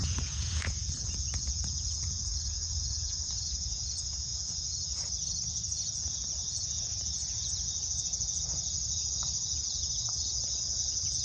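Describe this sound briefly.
Crickets chirping in a steady, high, unbroken chorus.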